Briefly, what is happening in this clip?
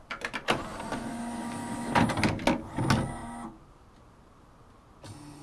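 Pioneer LaserDisc player loading a disc.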